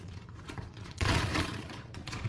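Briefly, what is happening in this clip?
Kitchen handling sounds: a refrigerator door and drawers opening, clunks and the rustle of a plastic freezer bag.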